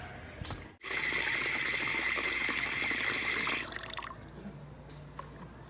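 Tap water running into a ceramic washbasin. It starts suddenly about a second in and stops about three seconds later.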